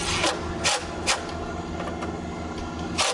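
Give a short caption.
A vehicle engine idling with a steady low hum, under a series of sharp clicks and knocks from hardware being fitted to rebuilt camper stairs.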